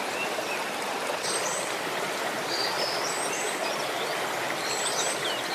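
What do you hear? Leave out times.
Steady rush of running water, with short high chirps and calls scattered through it.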